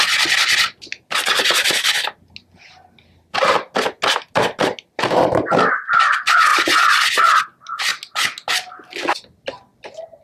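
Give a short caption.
A marker's tip rubbed and dabbed on a paper art-journal page.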